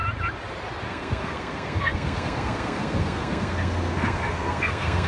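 Small waves breaking and washing up onto a sandy beach, a steady surf noise, with wind rumbling on the microphone.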